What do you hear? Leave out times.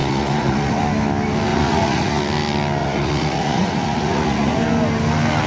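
Quad ATV engine running hard and revving up and down as the quad spins doughnuts in mud.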